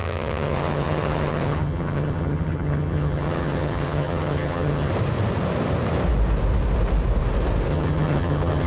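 Hydrogen-oxygen rocket engine firing on a test stand: a loud, continuous rushing roar that starts abruptly, with a heavy deep rumble coming in strongly about six seconds in.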